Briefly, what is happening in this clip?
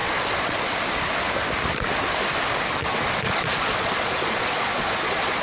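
Steady faint outdoor hiss with sharp, irregular clicks and ticks scattered through it, a dozen or so, some close together in pairs or threes.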